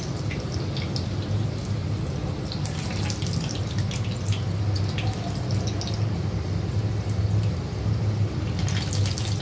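Spring rolls deep-frying in hot oil, the oil bubbling and crackling steadily around them as a slotted spoon moves them about. The crackling thickens about two and a half seconds in and again near the end.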